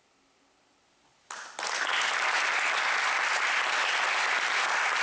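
A hush, then about one and a half seconds in, an audience breaks into applause that quickly fills out and keeps going steadily.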